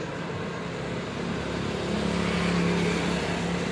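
A motor vehicle's engine running nearby, growing louder about one and a half seconds in and easing off a second and a half later.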